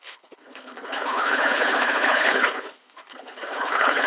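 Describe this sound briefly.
Domestic sewing machine stitching through the layers of a pinned quilt.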